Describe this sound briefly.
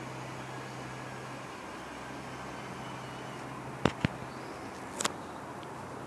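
A small electric motor on a homemade automatic spray machine hums steadily over a constant hiss.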